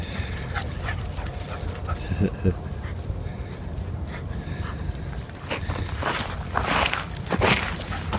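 Footsteps crunching on a gravel trail among a pack of walking dogs, with a short whine about two and a half seconds in. The crunching strokes get denser and louder in the second half.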